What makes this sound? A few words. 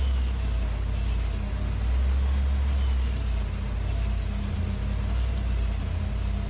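welding arc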